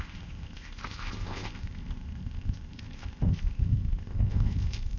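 A hooked speckled trout splashing at the water's surface as it is reeled in. Wind buffets the microphone, growing louder over the last couple of seconds, and a few light clicks are heard.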